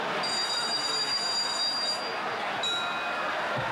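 A round bell rings over steady stadium crowd noise: one high ring held for about two seconds, then a second short ring about three seconds in, marking the change of rounds in a Muay Thai bout.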